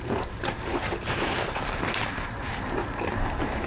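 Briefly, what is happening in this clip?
Close-up eating sounds of people biting into and chewing crispy fried chicken: irregular crisp crunches and wet chewing.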